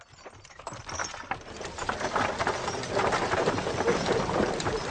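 Horse hooves clip-clopping, fading in over the first two seconds and then going on steadily.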